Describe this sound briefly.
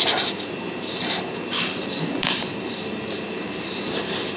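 Paint marker drawing quick short strokes on paper, each a brief scratch, with a few sharp clicks among them.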